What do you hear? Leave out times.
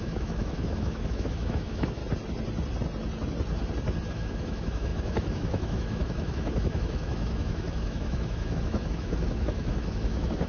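Helicopter running steadily, heard from inside the cabin: a loud, even drone of engine and rotor with a thin steady whine above it.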